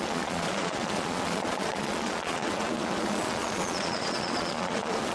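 Scattered light ticks and taps at uneven intervals over a faint steady hiss, with a short run of quick, high-pitched bird notes about four seconds in.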